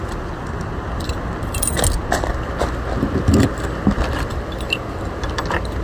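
A ring of keys jangling, with sharp clicks as a key works the lock of a travel trailer's exterior compartment; the jingling is densest about one and a half seconds in, with a heavier knock a little later.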